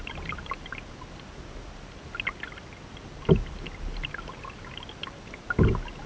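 Water slapping and lapping against the bow of a paddled canoe or kayak on choppy lake water: two low slaps against the hull, a little over two seconds apart in the second half, with small splashes and drips trickling between them.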